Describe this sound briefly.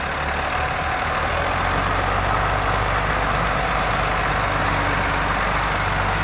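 Large wheel loader's diesel engine running under load.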